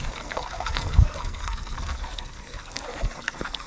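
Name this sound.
river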